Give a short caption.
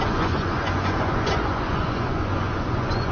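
Mercedes-Benz Axor 1840 truck's straight-six diesel engine running steadily under load, with road noise, heard inside the cab.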